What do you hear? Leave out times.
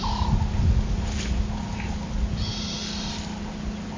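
Birds calling in the background.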